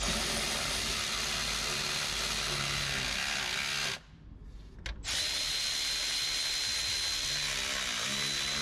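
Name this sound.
power tool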